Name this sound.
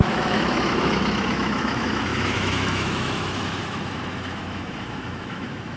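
vehicle engine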